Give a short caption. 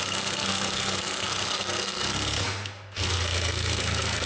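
National cordless drill-driver running under load as it drives a screw into a wooden block, a steady motor whine.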